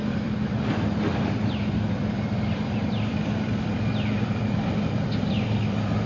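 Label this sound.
ambience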